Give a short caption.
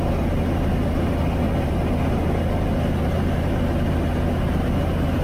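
Apollo Fox ultralight aircraft's piston engine and propeller droning steadily in level cruise, heard from inside the cockpit.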